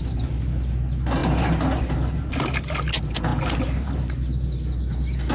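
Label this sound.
fish splashing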